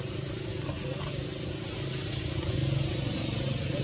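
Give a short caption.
A steady low hum of a running engine.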